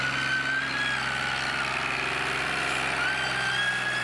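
Tractor's diesel engine running steadily under heavy load, pulling a trailer stacked with bricks hard enough to lift its front wheels. A thin high whistling tone rides above the engine and steps up in pitch about three seconds in.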